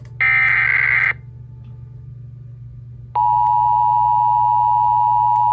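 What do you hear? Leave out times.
Emergency Alert System encoder sending an alert: a short beep.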